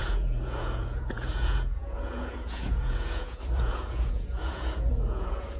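A man breathing heavily and loudly, panting from heat and exertion, a breath every second or so.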